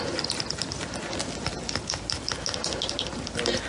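Wooden stir stick stirring Marabu Easy Marble paint in its small bottle: faint, irregular quick clicks and scrapes of the stick against the bottle.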